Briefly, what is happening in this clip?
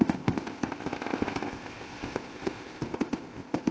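Aerial fireworks display.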